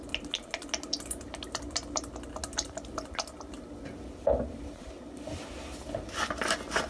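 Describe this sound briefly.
Maggi seasoning sauce being shaken out of its bottle into a stainless steel mixing bowl, a scatter of small ticks and drips.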